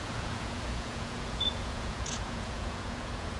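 Steady background hiss and low rumble with a faint hum, broken by one short high chirp about halfway through and a brief faint hiss just after it.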